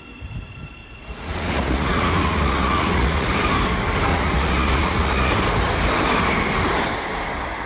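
Electric multiple-unit train running along the platform: a loud rush of wheels on rail and air that builds about a second in, holds with a faint whine, and fades near the end.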